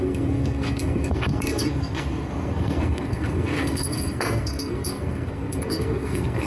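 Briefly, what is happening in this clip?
Tack being handled while a horse is saddled: the leather straps and metal fittings of a western saddle give scattered short clicks, knocks and rustles.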